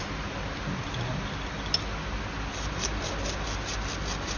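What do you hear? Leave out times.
Light clicks and taps as an iPhone 7 Plus logic board and small tools are handled on a workbench.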